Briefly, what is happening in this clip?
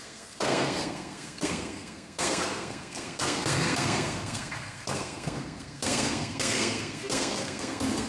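Boxing gloves and padded focus mitts smacking together in a kickboxing pad drill: more than a dozen sharp smacks at an uneven pace, some in quick pairs and threes, each trailing off with a short echo.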